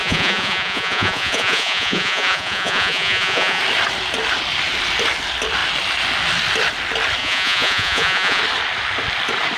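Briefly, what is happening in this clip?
Young jackfruit and potato pieces sizzling in oil in a metal karahi while they are dry-fried with spices, with a steady hiss. A metal spatula scrapes and knocks against the pan at irregular moments as they are stirred.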